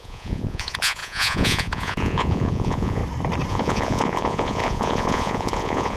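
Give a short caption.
Trek Slash 8 full-suspension mountain bike ridden over rocky singletrack: tyres rolling over rock and loose stones, with constant clicks and rattles from the bike over the bumps.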